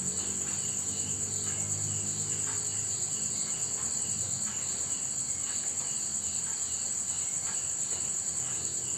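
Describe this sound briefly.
Night insect chorus, crickets trilling: a steady high-pitched trill with faster pulsing calls just below it, over a low, uneven background.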